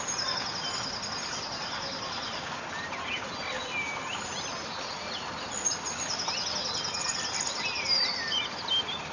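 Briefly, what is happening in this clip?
Several songbirds singing and calling at once: quick chirps, twitters and short sweeping notes throughout.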